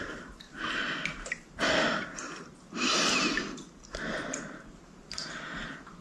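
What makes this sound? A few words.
wading water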